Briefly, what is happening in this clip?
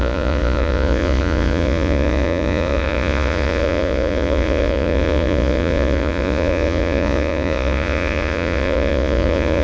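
Motorcycle engine running at steady riding speed on a gravel road.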